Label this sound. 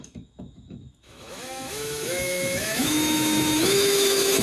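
drill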